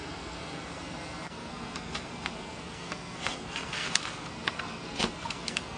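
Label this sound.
scissors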